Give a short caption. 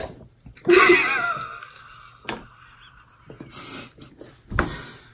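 A steady 1 kHz test-tone beep.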